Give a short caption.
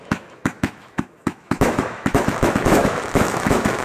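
Consumer aerial fireworks bursting overhead.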